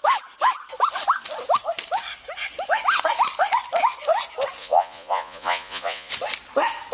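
Animal yelping: short, high cries that rise and fall in pitch, several a second, crowding together and overlapping in the middle.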